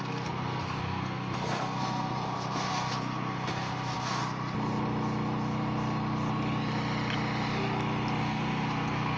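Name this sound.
engine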